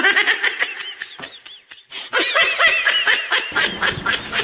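Someone laughing in quick, rapid bursts, easing off briefly about one and a half seconds in and then laughing harder again.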